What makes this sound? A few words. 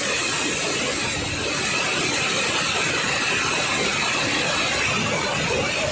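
dam spillway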